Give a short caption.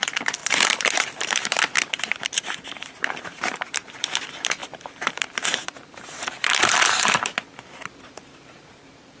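Plastic snack wrapper crinkling and tearing as it is opened by hand.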